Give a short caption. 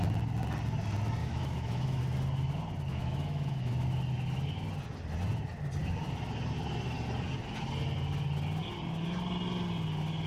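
Off-road truck engine revving, its pitch rising and falling repeatedly.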